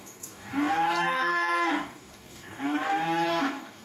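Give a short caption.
Dairy cows mooing repeatedly.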